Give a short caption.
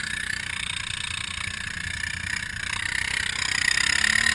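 ATV stuck in a deep mud hole with a motor running hard under load.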